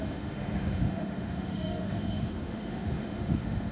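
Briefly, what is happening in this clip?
Passenger multiple-unit train rolling slowly into the station as it comes to a stop, with a steady low hum from its running gear and traction.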